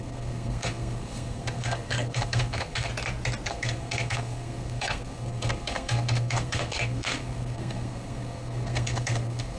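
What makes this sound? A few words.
keyboard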